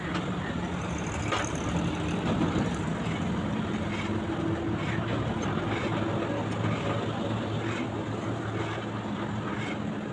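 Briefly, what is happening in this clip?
Hand-cranked boring bar cutting the spindle bore of a tractor's cast front axle.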